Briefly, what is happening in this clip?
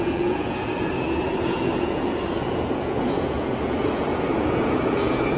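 London Underground 1996 Tube Stock train on the Jubilee line accelerating away from a platform. Its traction motor whine climbs in pitch several times in succession over the rumble of wheels on the rails.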